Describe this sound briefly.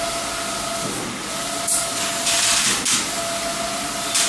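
Wide-format inkjet printer at work.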